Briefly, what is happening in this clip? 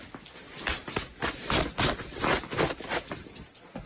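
Footsteps and knocks on a porch: a run of sharp taps.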